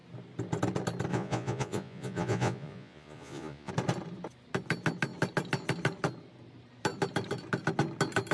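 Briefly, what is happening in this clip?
Rubber mallet tapping rapidly on the aluminium rocker box of a 1969 Harley-Davidson shovelhead cylinder head, driving the tight-fitting box down onto its gasketed head.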